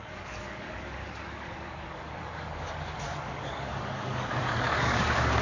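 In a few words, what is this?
truck engine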